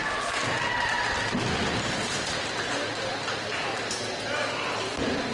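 Large sports-hall ambience: indistinct voices carry through the room, with two sharp thuds, one about one and a half seconds in and a louder, sharper one just after five seconds.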